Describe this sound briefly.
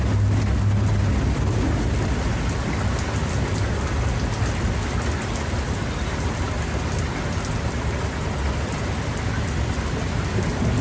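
Steady rain pattering on nearby surfaces, with low rolling thunder.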